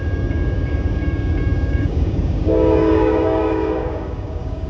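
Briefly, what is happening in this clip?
Nathan K5LA five-chime air horn on a CSX AC44CW locomotive sounding.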